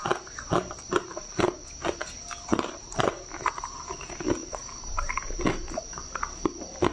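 Purple ice chunks being chewed and crunched in the mouth, picked up by a clip-on microphone: irregular crisp crunches, a few a second.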